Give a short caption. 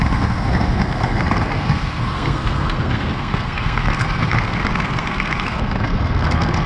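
Steady wind rumble on the microphone of a camera mounted on a moving road bike, mixed with tyre and road noise.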